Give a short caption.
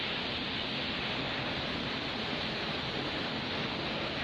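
Cyclone wind and heavy rain: a steady, even hiss that holds the same level throughout.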